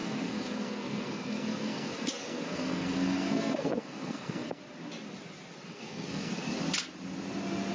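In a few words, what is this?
crane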